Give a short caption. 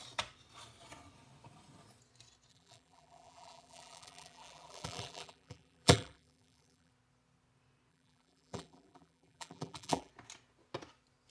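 Hands working at the top plate of a lithium iron phosphate battery: scattered clicks and scrapes.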